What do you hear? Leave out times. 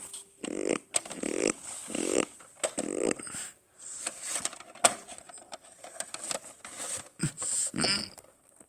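Plastic VHS clamshell case being handled.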